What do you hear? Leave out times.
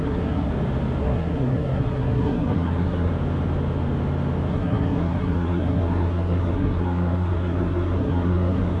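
A Van's RV-12's Rotax 912 four-cylinder engine and propeller droning steadily in flight, heard inside the cockpit.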